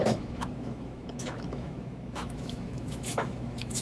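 Scattered small clicks and light scrapes of a plastic pry tool working at a smartphone's logic board, popping flex-cable connectors off their sockets. About ten short clicks, the sharpest just after the start.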